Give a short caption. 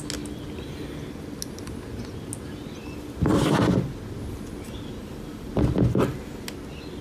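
Handling of 3D-printed plastic finger parts as a length of plastic filament is threaded through them for a pin.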